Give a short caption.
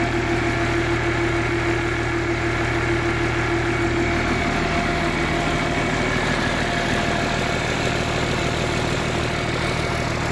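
Yanmar 6CXL-DTGK six-cylinder turbocharged marine diesel engine running steadily.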